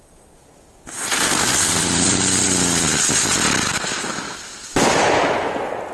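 A rose-type effect firecracker burning on the ground: about a second in it starts a loud hiss with a wavering whistle that lasts nearly four seconds, then it goes off with one sharp, deafening bang about five seconds in, which dies away.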